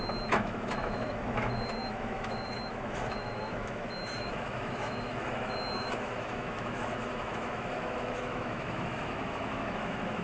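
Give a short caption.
John Deere 7530 Premium tractor's six-cylinder diesel running steadily, heard from inside the cab.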